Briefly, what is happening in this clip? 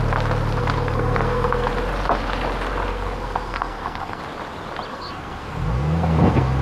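A minivan's engine accelerating away.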